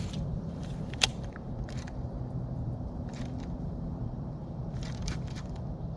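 A steady low mechanical hum from the bass boat, with a few light clicks and ticks as a baitcasting reel is cast and reeled in.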